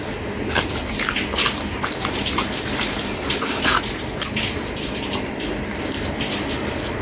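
Close-miked eating sounds: wet slurping and sipping off a spoon held over a bowl, with many small mouth clicks and smacks.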